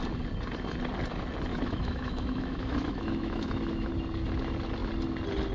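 Wind buffeting an action camera's microphone as a downhill mountain bike rolls down a dirt and gravel trail. Under it are the rumble of the tyres and frequent small clicks and rattles from the bike over the rough ground.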